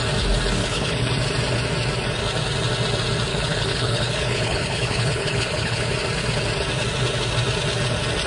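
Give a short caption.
Hot-spring geyser spouting steam and hot water from a vent in the ground: a loud, steady rushing sound with a deep rumble underneath, unbroken throughout.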